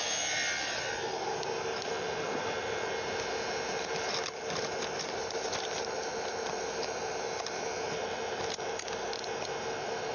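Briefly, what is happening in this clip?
Small electric pump motor of a model tanker trailer running with a steady whine while unloading.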